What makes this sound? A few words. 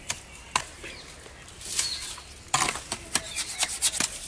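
bird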